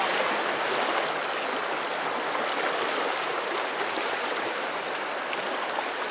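Fast, shallow river rushing steadily through a riffle, an even wash of moving water.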